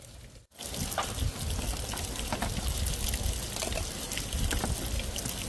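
Steady rush of running water, starting abruptly under a second in, with scattered light clicks and taps as lemongrass stalks are gathered on a woven bamboo tray.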